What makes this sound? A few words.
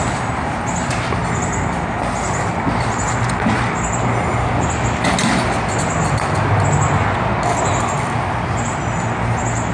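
outdoor ambience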